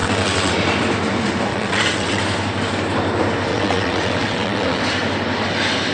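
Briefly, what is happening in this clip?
Diesel-hauled Intercity passenger train pulling out, its coaches rolling past with wheels clattering over the rail joints. The locomotive's engine is a steady low drone that fades as it draws away.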